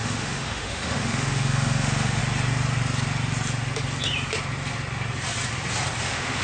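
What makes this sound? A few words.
motorbike engine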